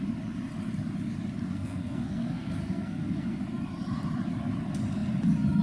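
Steady low rumble of an indoor sports hall's background noise, even throughout with no distinct events.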